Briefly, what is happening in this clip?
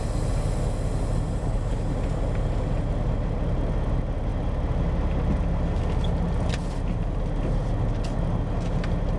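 Semi truck's diesel engine running steadily at low speed, heard from inside the cab, as the truck creeps forward through a narrow doorway.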